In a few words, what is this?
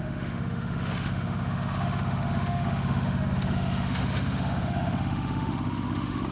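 engine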